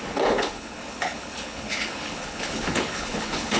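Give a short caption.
Food processor motor and blade running for one short pulse, chopping a chunky mix of seeds, dried fruit and cacao nibs.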